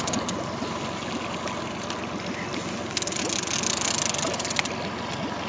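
Fishing reel whirring with a fine, rapid clicking in a burst from about two and a half to four and a half seconds in, as line is worked on a hooked fish. Under it, water lapping steadily against the small boat.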